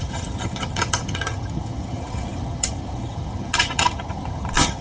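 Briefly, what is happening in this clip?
Small screwdriver clicking and tapping on the screws of a laptop's metal hard-drive bracket as they are undone: light, irregular clicks.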